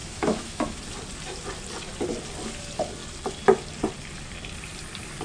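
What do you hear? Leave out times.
Onions and ginger-garlic paste sizzling in ghee and oil in a nonstick pan while being stirred, with irregular scrapes and taps of the utensil against the pan.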